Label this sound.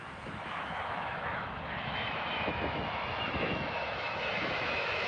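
jet airliner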